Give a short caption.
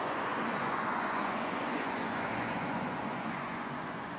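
A road vehicle driving past.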